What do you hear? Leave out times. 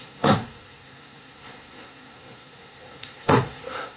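Darts striking a Unicorn Eclipse Pro bristle dartboard.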